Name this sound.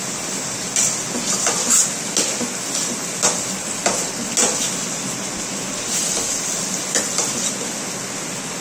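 stirring spoon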